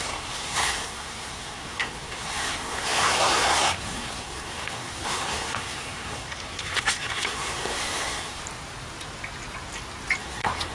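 Small wood-burning camp stove burning: soft rushing of the flames, louder twice, with scattered sharp crackles and pops of burning fuel.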